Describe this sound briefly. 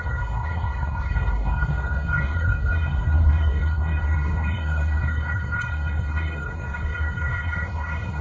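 EMD F40PH diesel locomotive approaching.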